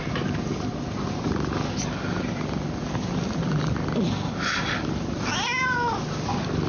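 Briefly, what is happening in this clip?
Domestic cats being stroked.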